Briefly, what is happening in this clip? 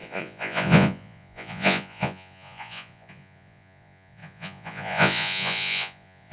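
Small metal pinball chime box parts clinking and clattering as they are handled and set down, in a run of separate knocks and clicks.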